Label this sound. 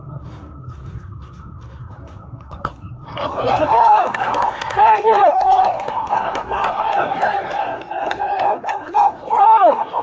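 crowd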